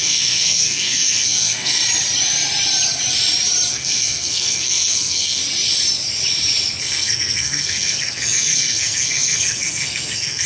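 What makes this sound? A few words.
insects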